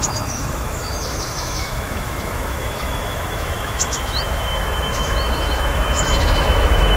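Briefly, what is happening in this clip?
Emirates Boeing 777-300ER's GE90 jet engines heard from beside the runway as it lands.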